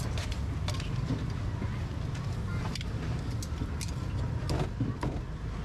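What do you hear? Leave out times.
Meat cleaver chopping roast poultry on a thick wooden chopping block.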